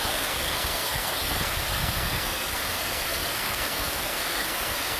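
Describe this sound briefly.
Small woodland stream cascading over mossy rocks.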